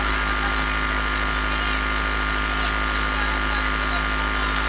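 Steady electrical mains hum and buzz from a PA sound system idling with its microphone open, with no one speaking.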